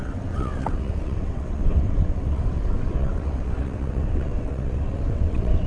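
Wind buffeting the camera's microphone: a steady low rumble that rises and falls in gusts. A few faint bird chirps sound above it.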